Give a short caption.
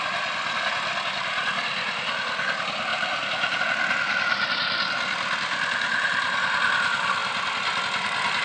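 Two-wheel power tiller's single-cylinder diesel engine running steadily under load as its rotary tines till dry soil.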